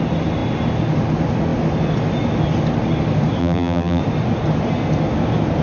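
A steady low machine hum, even in level throughout, with no clear starts or stops.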